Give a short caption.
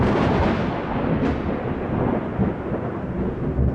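Thunder.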